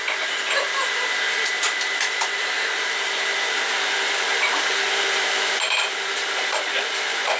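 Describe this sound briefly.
Blacksmith's hammer striking metal on an anvil: scattered, irregular clinks and knocks, a short cluster of them near the three-quarter mark. A steady hum runs underneath throughout.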